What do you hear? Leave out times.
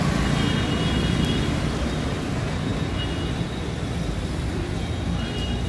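Road traffic on a busy street: a steady rumble of passing motorcycles and cars, with a few faint short high tones now and then.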